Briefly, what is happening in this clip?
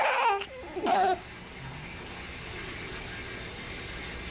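Baby laughing: a long high-pitched squealing laugh, a quick run of short laughs.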